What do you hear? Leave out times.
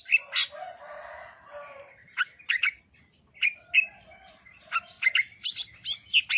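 Long-tailed shrike (cendet) singing in long, fast runs of sharp, high chirps, broken by a few short pauses.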